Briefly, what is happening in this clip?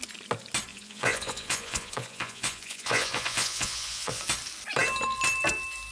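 Butter stirred with a wooden spatula in a nonstick frying pan.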